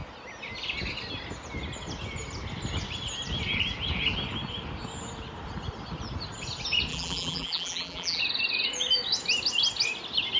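Several songbirds singing and chirping at once, in quick overlapping phrases. A low rumble runs under them for the first two-thirds and stops abruptly about seven and a half seconds in.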